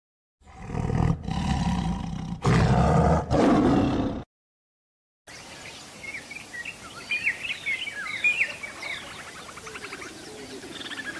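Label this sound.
lion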